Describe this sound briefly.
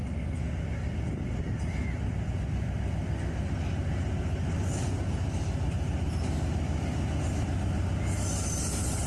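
Sri Lanka Railways Class M5C Hitachi diesel-electric locomotive, repowered with a Caterpillar 3516 V12, passing at low speed with a steady low engine drone. Its passenger coaches follow.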